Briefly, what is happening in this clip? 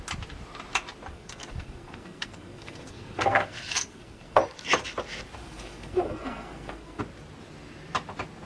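Hand tools being handled on a wooden workbench: scattered clicks, knocks and light metallic clatter, some sharper than others.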